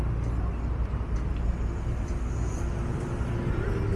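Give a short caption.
Street traffic: vehicle engines running as cars pass.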